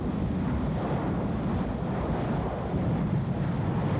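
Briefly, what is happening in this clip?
Steady, unbroken rushing noise of a burning oil-well blowout, with fire hoses spraying water streams into its plume.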